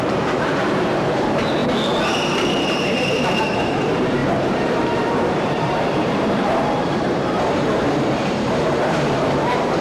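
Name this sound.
monorail train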